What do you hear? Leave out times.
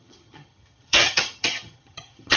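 A metal blade scraping melted plastic off a glass-ceramic hob, in quick short strokes.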